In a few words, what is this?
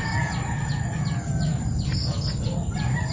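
chicken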